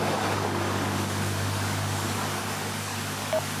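Steady low mechanical hum under an even rushing noise, as from an engine or machine running nearby. Near the end there is a short beep, the GPS unit's touchscreen tone as a thumb reaches for the screen.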